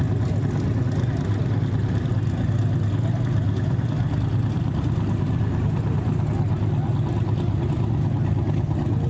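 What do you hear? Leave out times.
Drag race cars' engines idling in a loud, steady drone.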